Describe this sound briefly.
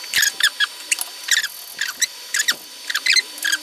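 Cleaning slag off a fresh 6013 stick weld on a steel block.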